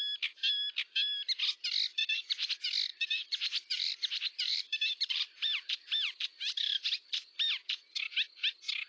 Vers le Lac, Pollieu, France - printemps dans le Bugey
Rouserolle effarvate
Tascam DAP-1 Micro Télingua, Samplitude 5.1